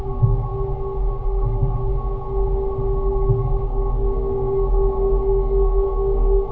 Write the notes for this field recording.
Abandoned gas station. Geophone on pillar holding the roof